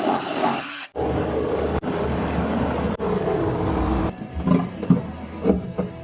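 Power tools cutting a round hole through epoxy-coated plywood: a drill boring a starter hole, then a jigsaw sawing steadily around the marked circle. The sawing turns uneven, in short spurts, in the last two seconds.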